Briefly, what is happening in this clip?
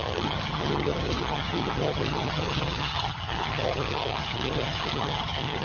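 Water splashing and churning without a break as jacks slash at a swimbait being worked in tight figure eights at the surface: a feeding frenzy.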